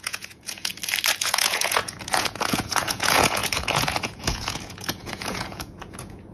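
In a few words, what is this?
foil wrapper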